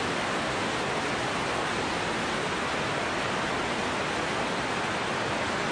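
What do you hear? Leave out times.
Steady wind rush over the microphone of a camera mounted on a moving motorcycle: an even, unbroken hiss with no clear engine note.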